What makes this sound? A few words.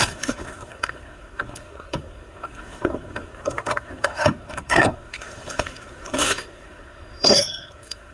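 scooter engine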